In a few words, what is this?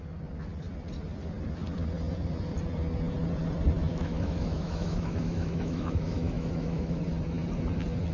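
vehicle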